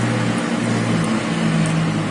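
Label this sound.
hum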